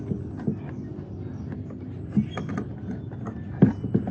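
A few light knocks and clicks of wooden battens being set against metal right-angle corner clamps on a wooden workbench, the loudest knock near the end.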